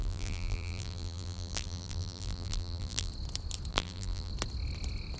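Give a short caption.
Burning logs in a campfire crackling and popping, with frequent sharp snaps over a low steady rumble.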